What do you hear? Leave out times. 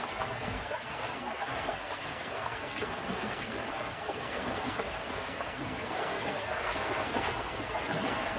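Caribou swimming and wading across a river: continuous rushing, splashing water that swells in surges as the animals churn through.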